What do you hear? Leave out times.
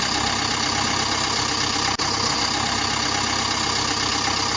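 Steady engine idling with an even, unchanging pitch.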